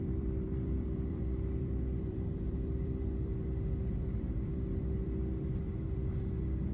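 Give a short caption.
Boeing 757-200's twin turbofan engines at takeoff power, heard inside the cabin from a seat over the wing: a loud, steady rumble with a sustained engine hum during the takeoff roll.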